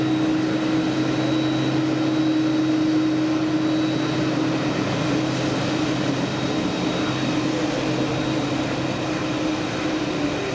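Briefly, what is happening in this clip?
Boeing 767 freighter's twin jet engines running at taxi idle: a steady whine over a low rushing drone.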